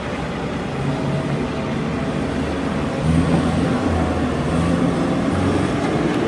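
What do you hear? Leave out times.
2005 Caterpillar 242B skid steer's diesel engine running as the machine drives and turns, its low hum swelling and easing.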